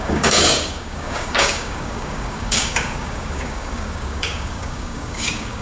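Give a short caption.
Hand tools clicking and scraping on metal, a screwdriver or pick prying at a large snap ring inside a ZF6HP26 transmission's aluminium case.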